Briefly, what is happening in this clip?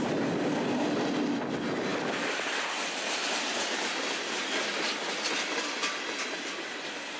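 Freight cars of a long mixed train rolling past close by.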